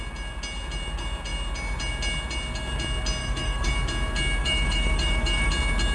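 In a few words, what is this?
warning bell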